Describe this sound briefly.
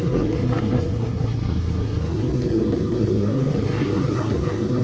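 Yamaha R15 v3's 155 cc single-cylinder engine running steadily at road speed, heard from on the bike.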